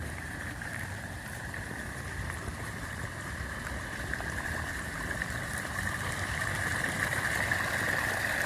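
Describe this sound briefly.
Small pondless waterfall, water splashing and trickling over stacked stones and pebbles.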